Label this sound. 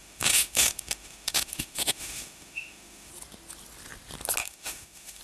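slime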